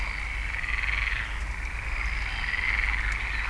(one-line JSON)
{"date": "2021-06-26 23:50:00", "description": "23:50 Berlin, Buch, Moorlinse - pond, wetland ambience", "latitude": "52.63", "longitude": "13.49", "altitude": "51", "timezone": "Europe/Berlin"}